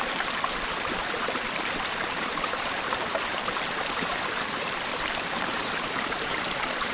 Sound effects > Natural elements and explosions
Forest creek
A small creek of flowing water in the middle of a forest
flowing, river, stream